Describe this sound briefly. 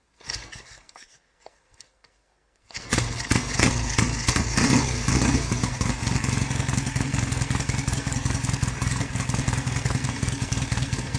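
1952 Royal Enfield motorcycle's overhead-valve engine kick-started: faint kicks.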